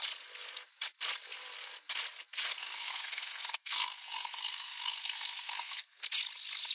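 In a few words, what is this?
drill press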